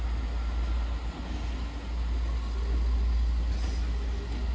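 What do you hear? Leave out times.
Train approaching slowly along the track.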